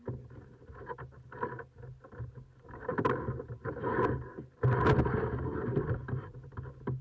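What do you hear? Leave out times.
Kayak being paddled: irregular splashes of the paddle in the water and knocks against the hull over a low rumble.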